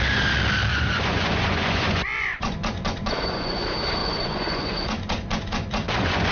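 Abstract sound-collage film soundtrack. Dense hiss with a slowly falling whistle, then a string of short harsh bursts and a steady high whine, with more bursts near the end.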